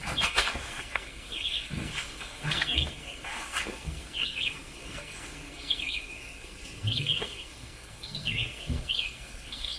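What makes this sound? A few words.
bird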